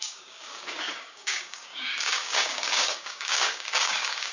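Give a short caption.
Plastic bag crinkling as hands work it open, first in scattered sharp rustles and clicks.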